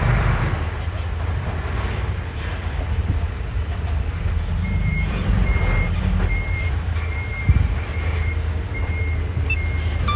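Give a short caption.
Radio-controlled trucks' engine sounds running and revving.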